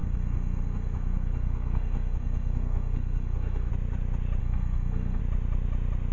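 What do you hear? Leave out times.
Distant diesel locomotive air horn sounding a chord for the grade crossing.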